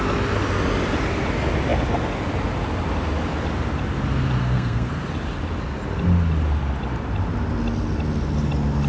Peak traffic rhythms, BauAs Otto-Braun-Str., Berlin, Germany - Rush hour traffic rhythms, ticking lights, tyres on rails
One of the busiest corners in Berlin. Trams rumble and clatter heavily across steel rails, tyres flap rhythmically over the tram tracks, cyclists pass in droves, pedestrians wait patiently. All movements are controlled by the lights that tick, red, yellow, green, directions, speeds and timings. It looks fluid, but is very disciplined. Almost everyone does exactly as expected. Impressive social/cultural agreement found less in other cities.
9 September, 17:19